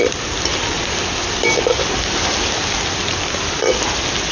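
Vegetables sizzling in hot oil in a steel wok, with a steady hiss, as a perforated metal spatula stirs them, clinking and scraping against the pan a few times: once right at the start, a quick cluster of knocks just before the two-second mark, and once more near the end.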